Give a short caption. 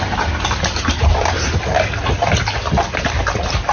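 Dogs chewing raw chicken leg quarters, bone and all, with wet, irregular crunches and clicks.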